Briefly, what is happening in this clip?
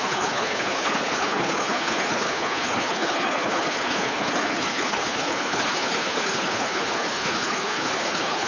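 LDPE film washing line running: machinery and washing water making a steady, loud, even rushing noise that never changes.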